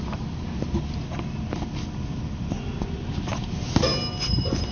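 A steady low rumble with scattered light knocks. About four seconds in comes a sharp metallic clink that rings briefly in several high tones.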